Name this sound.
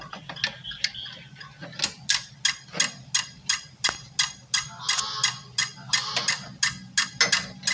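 relay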